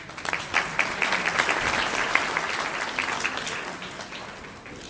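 Audience applauding; the clapping builds up about half a second in and fades away over the last couple of seconds.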